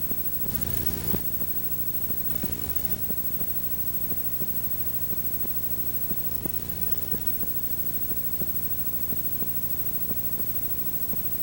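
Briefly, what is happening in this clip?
Steady electrical hum and hiss with faint ticks, and no game sound over it: noise from an old videotape transfer.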